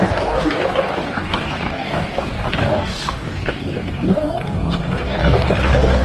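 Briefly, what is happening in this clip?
Kayak under way on a brushless electric motor at higher power: water rushing and splashing along the hull, with a steady motor hum.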